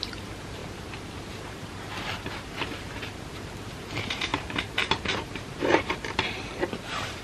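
Knife sawing through a chick'n parm sandwich roll, making short crackling, crunchy strokes as the blade cuts the bread crust. The strokes come sparsely at first and thicken into a quick run from about four to seven seconds in.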